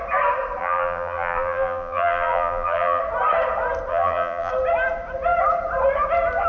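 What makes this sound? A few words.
beagle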